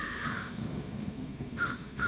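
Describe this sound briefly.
A large flock of crows cawing constantly, many calls overlapping into a loud, unbroken racket.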